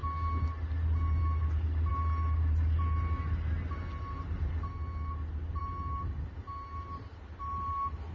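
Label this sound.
reversing alarm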